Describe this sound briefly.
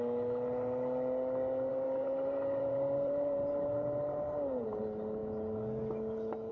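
A Porsche 911 Turbo S and a 580 hp Golf Mk3 launching in a drag race and accelerating hard away.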